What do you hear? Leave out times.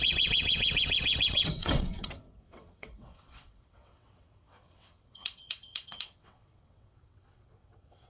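GE Simon XT alarm panel sounding a warning after the front door sensor is tripped while the system is armed.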